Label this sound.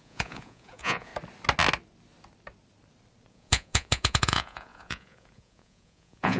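sound effects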